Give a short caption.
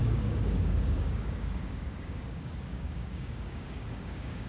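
Cars pulling away and driving past on a wet road, engines revving.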